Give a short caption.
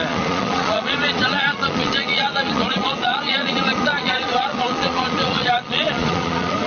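Men talking over the steady running noise of a passenger train, heard from inside the coach.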